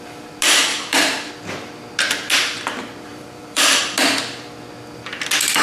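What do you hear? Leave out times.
Click-type torque wrench clicking as it breaks over at the set torque of 79 N·m on the engine's bearing cap bolts, each click the sign that a bolt has reached torque.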